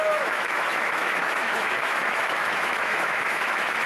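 Audience applauding steadily, with a single held whistle from the crowd that drops away about half a second in.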